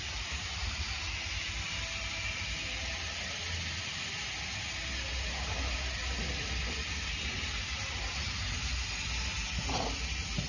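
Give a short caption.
Automatic cup labeling machine running: a steady mechanical hiss over a low hum.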